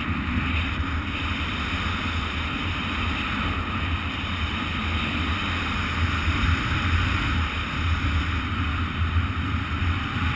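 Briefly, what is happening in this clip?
Steady rush of wind over the microphone of a speedwing pilot in flight, with most of its weight in a low rumble and small swells in strength.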